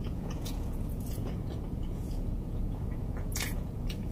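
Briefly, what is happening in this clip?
A person chewing a mouthful of fried chicken and glazed doughnut sandwich with the mouth closed, with faint wet mouth clicks.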